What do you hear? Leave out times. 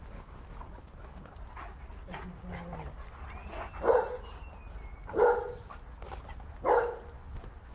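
A dog barking.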